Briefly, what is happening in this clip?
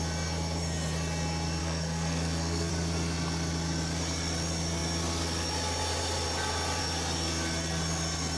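Kubota BX1870 subcompact tractor's diesel engine running steadily, a constant low hum with no change in pitch.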